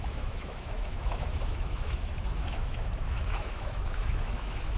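Wind buffeting the microphone in a steady low rumble, over the rush of water along the hull of a Neel 51 trimaran under sail.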